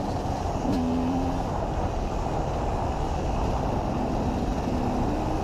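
KTM 250 EXC enduro motorcycle engine running under way, heard through heavy wind rush on a helmet-mounted camera. The engine's note shows through the wind about a second in and again from about four seconds.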